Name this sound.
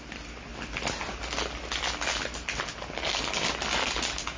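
plastic wrap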